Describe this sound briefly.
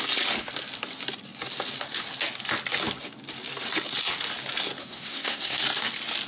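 Plastic postal mailer crinkling and tearing as it is slit open with a folding knife and pulled apart by hand: an irregular run of rustling bursts.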